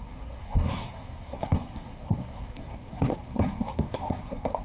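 Irregular sharp thumps of a basketball and sneakers striking a concrete patio during a one-on-one game, about eight in all.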